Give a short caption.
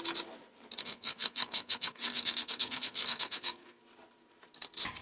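Hand socket ratchet clicking as it backs out a lower-unit bolt.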